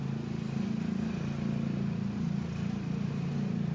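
An engine running steadily with a low hum that swells and then eases off near the end, with a brief rustling burst about three and a half seconds in.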